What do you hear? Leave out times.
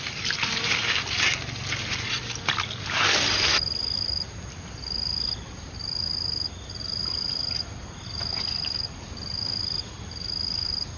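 Insects calling.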